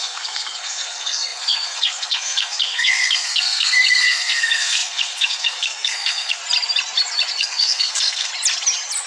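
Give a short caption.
Many wild birds calling and chirping at once in a dense, continuous chorus of short high chirps and trills.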